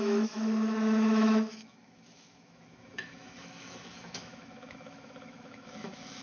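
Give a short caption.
Hand-held flat scraper cutting a solid brass blank spinning on a wood lathe.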